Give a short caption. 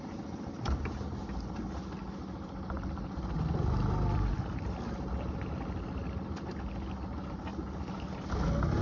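Powered lobster pot hauler running as it winds a pot up from the seabed. Its motor hum rises in pitch as it speeds up.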